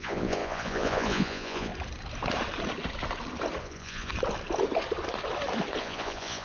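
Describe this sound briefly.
Water splashing and sloshing at the river's edge, with many sharp clicks and rustles.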